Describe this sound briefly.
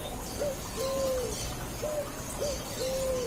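Picazuro pigeon (asa-branca) singing: a steady rhythm of low coos, with one drawn-out coo after every two short ones, four long coos and six short ones in all.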